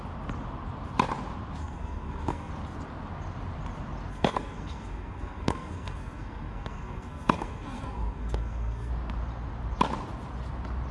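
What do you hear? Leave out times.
Tennis ball being hit back and forth in a baseline rally.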